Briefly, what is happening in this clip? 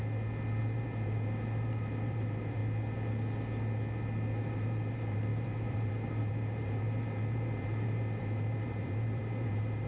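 McDonnell Douglas MD-88 jet heard from inside the rear cabin while taxiing, its two rear-mounted Pratt & Whitney JT8D turbofans running at low power. It is a steady, loud, low hum with a thin, even whine above it.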